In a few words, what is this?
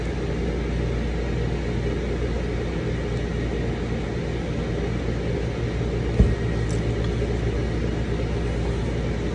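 machine hum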